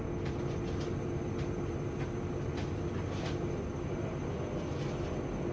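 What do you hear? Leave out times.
Front-loading washing machines tumbling a wet load in the wash phase of a quick 15-minute program: a steady motor hum with water noise and scattered sharp clicks throughout.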